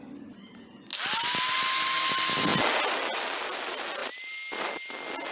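Angle grinder with a thin cutting disc switched on about a second in, its motor whine rising quickly to speed, then cutting into a screwdriver's steel shaft with a loud, hissing grind.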